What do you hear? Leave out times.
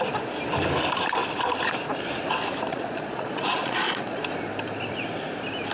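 Wind on the microphone with scattered short clicks and a few brief soft calls from backyard chickens.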